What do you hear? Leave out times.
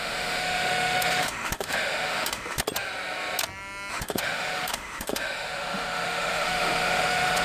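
Paslode cordless gas framing nailer driving nails into 2x4 double top plates: about a dozen sharp shots, some in quick pairs, with the tool's fan whirring between shots.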